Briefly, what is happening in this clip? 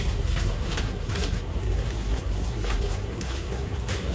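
A gloved hand mashing and working margarine, shortening and powdered sugar into a frosting in a glass bowl by hand: soft squishing with irregular light clicks and taps of the hand against the bowl.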